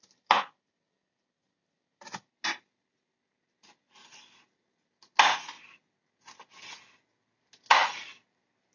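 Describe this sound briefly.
Kitchen knife cutting a red pepper on a wooden cutting board: about a dozen uneven knocks of the blade on the board, three of them much louder than the rest.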